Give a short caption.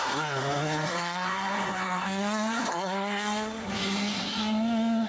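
Rally car engines revving hard through corners, the pitch climbing and dropping with gear changes and lifts off the throttle.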